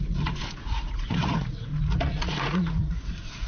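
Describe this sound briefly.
A large plastic water jug being lifted and handled beside a metal tea tray and kettle, with several knocks and clunks.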